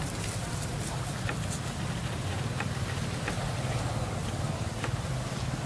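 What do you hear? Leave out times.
Steady low engine hum, with a few short sharp clicks scattered through it.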